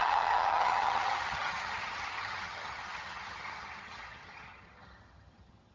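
Audience applauding and cheering, loudest at the start and dying away over about five seconds.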